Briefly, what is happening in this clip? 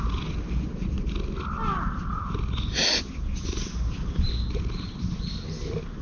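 Tabby cat purring steadily as it is stroked, a low rumble close to the microphone.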